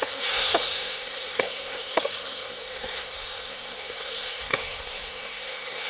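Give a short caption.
Baby corn, peppers and shrimp sizzling as they are stir-fried in a wok over a wood fire, with a wooden spatula scraping and knocking against the pan now and then.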